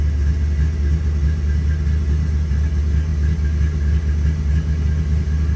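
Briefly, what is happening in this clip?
Willys flatfender Jeep engine idling steadily, a constant low running note that stays even in pitch. The owner has judged that it sounds okay.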